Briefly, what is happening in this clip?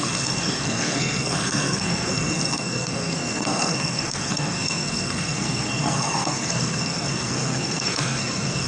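Steady high-pitched drone of insects, two even tones held without a break, with a few sharp clicks scattered through it.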